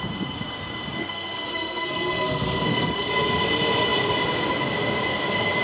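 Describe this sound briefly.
SNCB AM08 Desiro ML electric multiple unit passing along the platform. It gives a steady high electric whine and a mid-pitched motor tone that wavers and shifts in pitch, over the rolling of the wheels.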